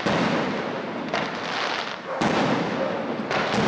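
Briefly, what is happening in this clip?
Aerial fireworks shells bursting one after another with bangs and crackle.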